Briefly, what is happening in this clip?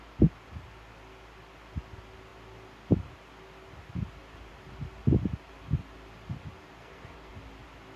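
Dull low thumps at irregular intervals, about a dozen, over a steady low hum and light hiss.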